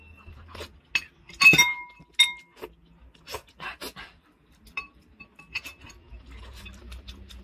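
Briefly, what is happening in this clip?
Metal spoon and fork clinking and tapping against a ceramic bowl in irregular, ringing clinks.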